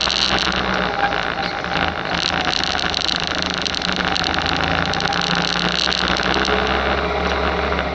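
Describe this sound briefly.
Go-kart's small engine running at speed, its note rising and falling through the laps, with stretches of rattling clatter from the kart.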